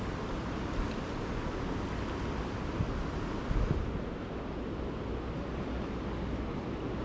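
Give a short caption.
Steady rush of a wide river running high and fast over rapids.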